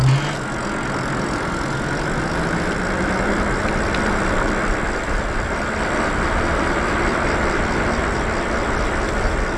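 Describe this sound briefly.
Whine of an e-bike's electric motor, rising in pitch as the bike picks up speed, holding steady.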